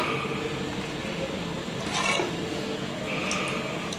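Stainless steel ladle scraping and clinking against a steel vessel while scooping thick rice payasam: a sharp clink at the start, a short scrape a little past two seconds in, and a fainter one later.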